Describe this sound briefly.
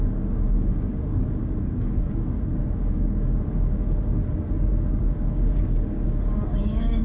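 A car being driven at steady speed, heard from inside the cabin: a low, steady rumble of road and engine noise with a faint steady hum.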